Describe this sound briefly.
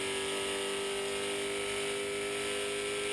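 Race car engine heard from inside the cockpit, held at a steady high note that climbs slowly under full throttle.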